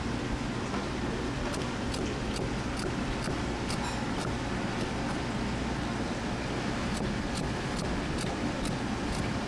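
Large kitchen knife chopping down through gizzard shad fillets onto a cutting board. It makes sharp knocks about two to three a second in two runs, the first from about two seconds in and the second from about seven seconds in, over a steady low hum.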